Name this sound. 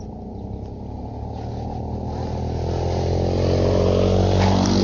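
vehicle engine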